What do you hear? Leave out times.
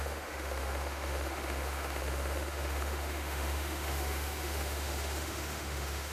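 Zetor 7711 Turbo tractor's four-cylinder turbo diesel running steadily under load while pulling a disc harrow through a fallow field.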